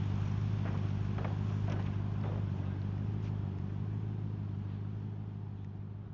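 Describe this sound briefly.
Car engines idling and moving off at walking pace, a supercar's and a Porsche Cayenne S's, with a steady low engine note and a few faint clicks.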